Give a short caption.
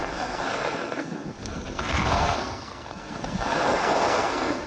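Wind rushing over the microphone, with skis hissing on snow.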